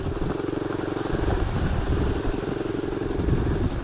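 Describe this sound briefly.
Dirt bike engine running at low trail speed, its note holding, easing off and picking up again a few times as the throttle is worked.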